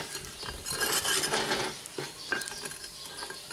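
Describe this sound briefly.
A metal scraper scraping and clinking against the ash and embers of a cement bucket-style wood stove, pushing ash onto the fire to damp it down.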